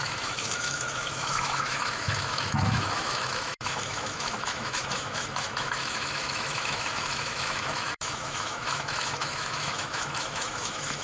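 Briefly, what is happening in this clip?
Tap water running onto cast iron pans in a ceramic sink while a washing-up brush scrubs off the factory shipping oil, with a couple of knocks as the pans are handled.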